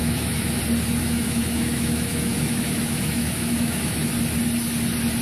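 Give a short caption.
Rotexmaster tub-hopper crusher running steadily while it grinds straw: a constant hum under a loud, even hiss.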